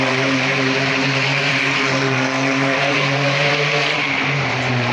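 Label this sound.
car engine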